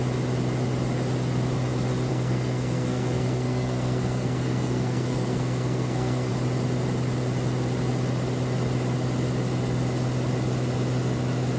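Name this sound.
engine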